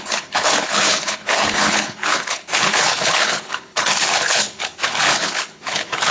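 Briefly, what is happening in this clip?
Kurkure corn puff snacks crunching and crackling inside their sealed plastic packet as a wooden rolling pin is pressed and rolled over it to crush them, in dense irregular bursts with a couple of brief pauses.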